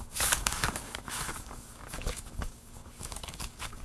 Pen Paper
scribbling on paper with a fountain pen, then flipping a few pages
fountain, ink, paper, pen, scribble, sign, signature, write, writing